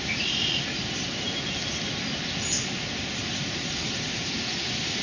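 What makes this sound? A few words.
bird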